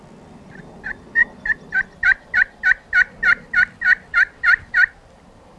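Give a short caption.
Turkey yelping.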